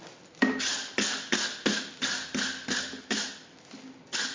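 Hand hammer striking a hot steel bar on an anvil to straighten it after a hole has been drifted through it: about nine even blows, roughly three a second, each with a short anvil ring, then a pause and two more blows near the end.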